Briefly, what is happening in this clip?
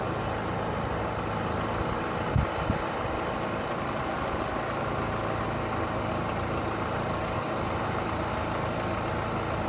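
Engine idling steadily, a constant hum with a few faint knocks.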